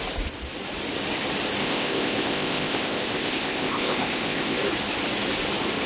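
Steady outdoor background noise: an even hiss with a constant high-pitched band on top.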